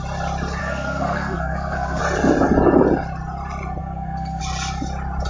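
Motorcycle engine running at low speed as the bike rolls along a rough dirt road, with a louder rough stretch of noise about two and a half seconds in.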